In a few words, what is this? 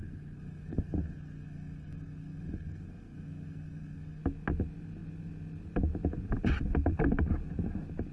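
kayak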